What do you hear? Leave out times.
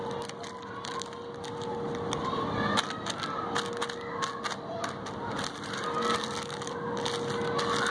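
Crinkling and crackling of plastic candy-bar wrappers (Hilal Wispy wafer roll packets) as they are handled and shuffled, with many small sharp crackles.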